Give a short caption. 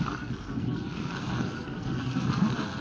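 Paddle blades of a homemade pedal-driven kayak splashing through the water in a steady, repeating rhythm as the pedals turn, with wind buffeting the microphone.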